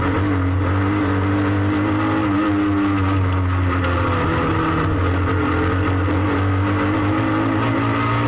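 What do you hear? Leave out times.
Peugeot 306 S16 rally car's four-cylinder 16-valve engine heard loud from inside the cabin at full stage pace. The revs climb and drop over and over as it accelerates, shifts and brakes for corners.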